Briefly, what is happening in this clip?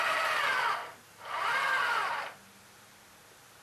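Turret traverse motor and gearing of a 1/6-scale King Tiger model whining as the turret turns on its deck ball bearings, with a scraping noise the builder puts down to scratched paint.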